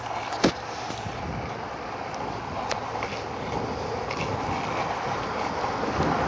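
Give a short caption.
Longboard wheels rolling on an asphalt path: a steady rumble that grows gradually louder as the board gathers speed.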